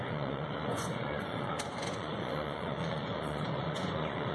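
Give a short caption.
Steady rumble of a running vehicle, with a few light clicks as the wiper's flexible drive cable is worked into the wiper motor's gearbox.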